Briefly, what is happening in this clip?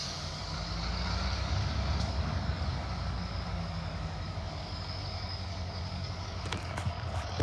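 Freight train's diesel locomotive idling with a steady low rumble and a faint high whine.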